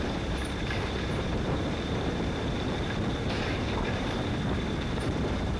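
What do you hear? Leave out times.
Steady onboard din of a Ninja kart racing on a wet track: its engine at speed mixed with wind on the microphone and tyre spray, with a thin steady high whine over it and a few scattered clicks.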